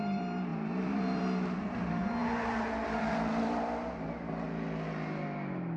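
Subaru Impreza hill-climb race car's engine at full throttle, its revs dropping and climbing again at each of about three gear changes. It grows loudest as the car passes close by, about two and a half to three and a half seconds in.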